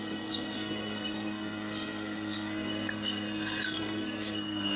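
Steady hum of a radio-controlled hydraulic excavator model's pump motor, with a high whine rising near the end, while a bird chirps repeatedly, about twice a second.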